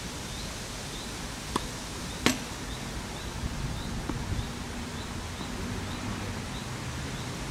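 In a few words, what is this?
outdoor ambience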